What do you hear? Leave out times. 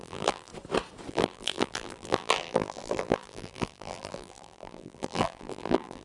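Close-up crunching and crackling of freezer frost being bitten and chewed, dense rapid crackles like packed snow breaking.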